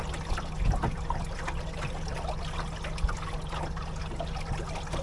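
Small boat motor running steadily, with water splashing and trickling along the hull.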